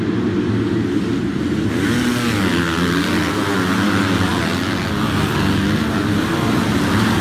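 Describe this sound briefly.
A pack of MX2 motocross bikes at full throttle racing past, many engines revving at once in a dense, jumbled drone.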